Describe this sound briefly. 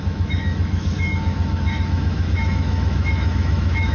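Amtrak GE Genesis P42DC diesel locomotive running with a deep, steady, throbbing rumble.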